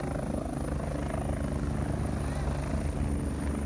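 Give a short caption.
A helicopter running close by: a loud, steady rotor and engine thrum with a thin high whine.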